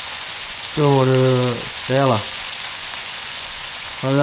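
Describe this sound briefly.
Fern fiddleheads frying in hot oil in a nonstick pan, a steady sizzle as they are stirred.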